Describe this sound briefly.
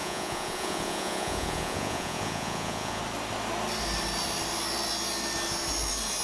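Continuous sawing through a wooden door moulding, cutting a notch so the moulding sits back against the wall.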